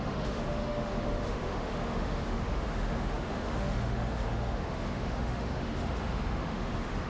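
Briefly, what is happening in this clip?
Steady low rumble of road traffic, with double-decker buses and cars running close by.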